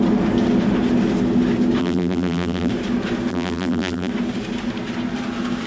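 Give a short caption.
Steady low droning hum of several held tones, slowly fading.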